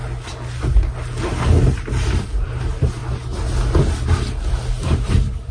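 Soft, scattered rustles and light knocks of bedding being handled and someone moving about a small room, over a steady low hum.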